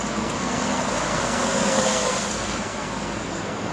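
Steady road traffic noise, a continuous rumble and hiss of passing vehicles.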